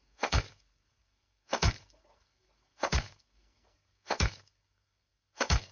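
Five heavy thuds, evenly spaced about every second and a quarter, with dead silence between them.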